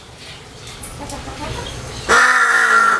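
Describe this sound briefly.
Pet crow cawing.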